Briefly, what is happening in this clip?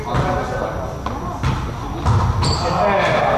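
Indoor volleyball rally.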